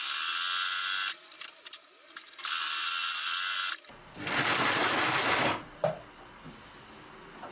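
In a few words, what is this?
sewing machine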